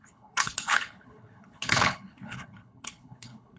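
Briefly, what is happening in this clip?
Scissors cutting into and cracking a hard clear plastic case.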